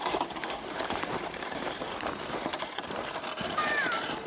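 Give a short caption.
Steady crunching and scraping on packed snow from footsteps and a plastic sled being pulled along, a crackly noise full of fine ticks.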